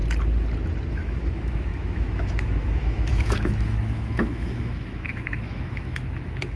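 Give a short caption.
Water poured from a plastic bottle into a small glass, over a steady low rumble with scattered sharp clicks.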